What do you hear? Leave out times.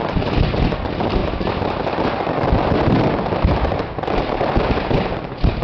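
Fireworks display: a dense, unbroken barrage of aerial bursts and crackling stars, loud bang after bang with no pause.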